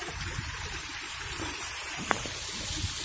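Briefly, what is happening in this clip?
Steady rush of flowing river water trickling into a pool.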